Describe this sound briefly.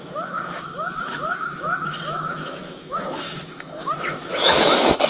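Forest ambience: a steady high insect drone with short rising chirping calls repeated many times.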